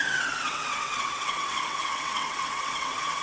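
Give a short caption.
Homemade winch running: an old Makita drill motor driving a planetary gearbox and turning the line drum.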